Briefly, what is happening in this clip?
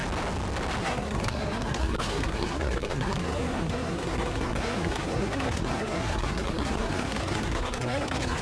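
Go-kart engine running at speed, heard loud and distorted from onboard, its pitch rising and falling through the laps, with wind rushing over the microphone.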